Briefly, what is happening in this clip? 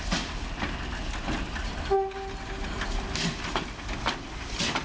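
Small steam locomotive working through a yard, with a low rumble and irregular puffs.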